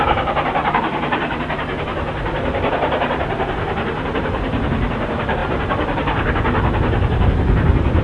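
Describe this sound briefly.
Stanier 8F 2-8-0 steam locomotive working a passenger train away up the line.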